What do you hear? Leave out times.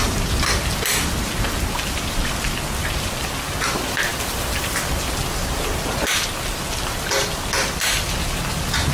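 Steady rain hiss with patches of low rumble, and sharp clicks and taps scattered irregularly throughout.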